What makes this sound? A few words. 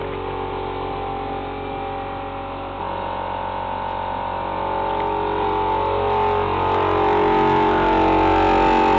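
air compressor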